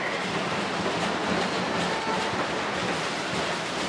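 Audience applauding steadily: a dense, even clatter of many hands clapping.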